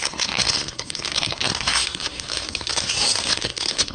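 Plastic card sleeves and their clear wrapping crinkling as they are handled, a dense run of small crackles.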